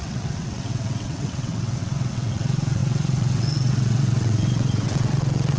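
A motor vehicle engine running steadily out of sight, growing louder from about halfway through.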